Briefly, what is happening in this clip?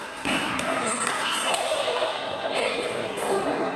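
Table tennis ball clicking off paddles and the table, in short irregular runs of hits and bounces.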